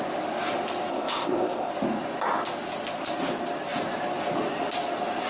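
Open wood fire crackling, with irregular sharp cracks and pops from the burning sticks; the loudest crack comes about two seconds in.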